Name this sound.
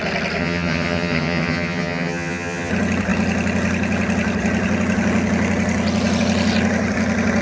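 air raid siren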